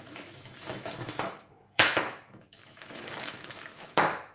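Clear plastic packaging bag crinkling and rustling as plastic Q-snap frame tubes are pulled out of it, with two sharp plastic knocks, about two seconds in and again near the end, as the pieces are handled and laid down on the table.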